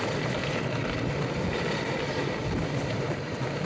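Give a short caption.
Wooden dog sled sliding over packed snow, a steady rumbling hiss with wind buffeting the microphone.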